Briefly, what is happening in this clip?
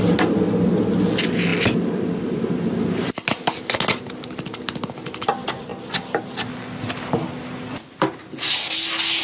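Body filler on a steel motorcycle fender being sanded.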